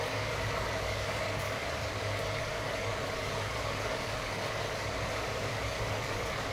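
Chicken pieces cooking in a steel pan on a gas stove, with a steady hiss and an even low hum, as they are stirred with a silicone spatula; a couple of faint ticks of the spatula against the pan.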